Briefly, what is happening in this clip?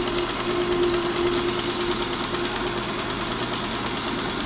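Canon DS-8 Super 8 film camera running with its film door open: its drive and film transport make a steady, fast, even mechanical whirring clatter.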